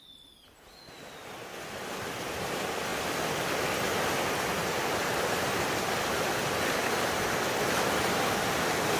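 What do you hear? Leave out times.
Mountain stream rushing over rocks.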